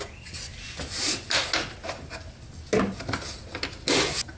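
Plastic air filter box lid on a Ram 1500 EcoDiesel being pressed into place by hand and its snap clips closed: soft plastic rubbing with a handful of short clicks and knocks spread through it.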